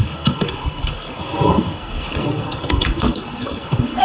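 Computer keyboard being typed on: a string of irregular, fairly quiet key clicks as a short line of text is entered.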